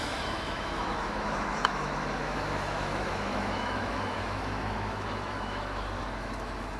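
Steady low rumble of vehicle traffic, with a low engine-like hum that shifts in pitch a couple of times, and a single sharp click about one and a half seconds in.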